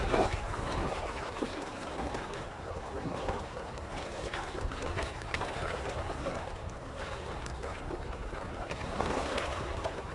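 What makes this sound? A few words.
water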